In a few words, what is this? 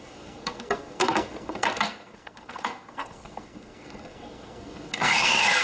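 food processor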